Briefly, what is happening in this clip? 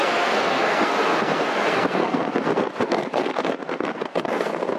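Storm surf crashing on the beach in a nor'easter, with strong wind buffeting the microphone.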